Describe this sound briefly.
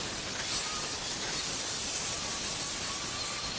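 Handheld electric stone saw with a diamond blade wet-cutting a granite countertop slab: a loud, steady grinding hiss with a faint motor whine.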